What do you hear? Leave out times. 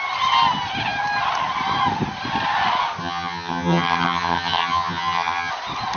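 A large flock of migrating common cranes calling overhead, many birds trumpeting at once in a continuous overlapping chorus.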